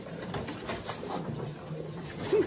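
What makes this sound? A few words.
kitten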